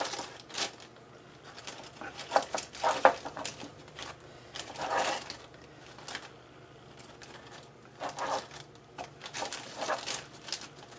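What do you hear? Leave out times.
Thin plastic bag crinkling and rustling in short, uneven bursts as it is handled.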